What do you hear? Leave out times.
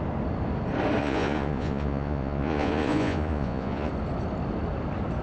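Steady rumble of semi trucks in a parking lot.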